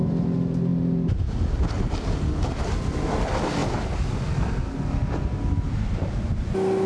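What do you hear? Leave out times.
A 300-horsepower outboard engine running hard at high speed on a planing aluminium boat.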